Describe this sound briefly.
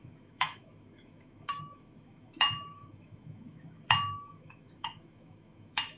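Metal spoon clinking against a ceramic bowl as it scoops up rice porridge.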